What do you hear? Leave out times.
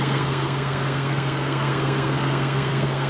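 Helicopter in steady forward flight heard from inside the cabin: a constant low hum from the rotor and engine over a broad rush of air noise.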